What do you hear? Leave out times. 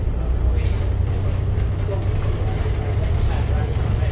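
Alexander Dennis Enviro500 double-deck bus heard from on board, its engine and drivetrain running in traffic with a steady low rumble.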